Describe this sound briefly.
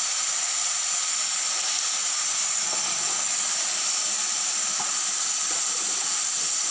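Drum-type canister vacuum cleaner switched on.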